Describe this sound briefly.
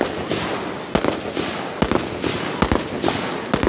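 Aerial fireworks going off.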